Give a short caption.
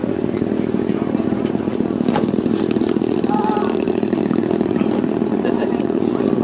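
Engine of a radio-controlled aerobatic model plane running steadily in flight, a continuous drone with little change in pitch.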